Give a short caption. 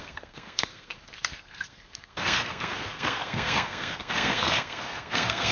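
Nylon tent fabric rustling and swishing in irregular bursts as a dome tent's rainfly and inner tent are pulled off and handled.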